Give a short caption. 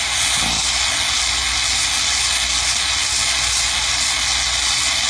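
Gas torch flame hissing steadily as it heats gold in a ceramic melting dish, turned up to a bigger flame to melt a gold pendant.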